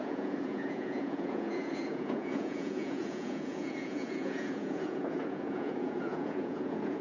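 Randen Mobo 21 retro tram running between stations, heard from aboard: a steady rumble of wheels and running gear on the rails, with faint wheel squeal and a brief rise of high hiss from about two and a half to four and a half seconds in.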